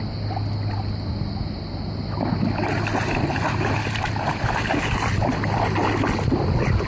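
A golden retriever wading through shallow seawater, its legs splashing as it walks; the splashing starts about two and a half seconds in and comes in quick irregular strokes that get louder.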